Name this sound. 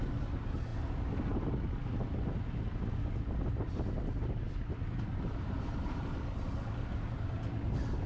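boat engine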